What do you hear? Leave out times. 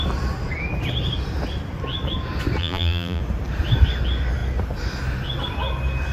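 Small birds chirping.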